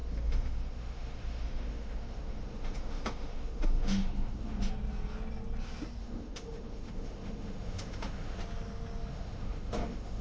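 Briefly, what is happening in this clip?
Solaris Urbino 18 articulated city bus under way, heard from the driver's cab: a steady low rumble with a slightly wavering whine, and scattered sharp rattles and knocks from the bodywork and fittings.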